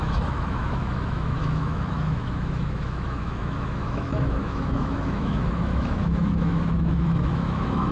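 Steady low outdoor rumble, with a single short click about four seconds in.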